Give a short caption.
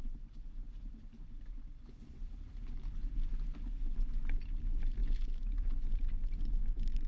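A Jeep driving off-road, heard from its driver-side mirror: a loud low rumble of engine and tyres that swells and fades, with scattered knocks and rattles.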